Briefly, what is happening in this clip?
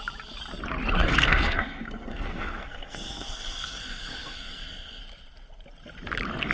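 Scuba diver breathing through a regulator underwater.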